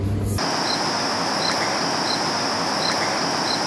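Crickets chirping: a steady high trill, with a separate short chirp repeating about every 0.7 seconds.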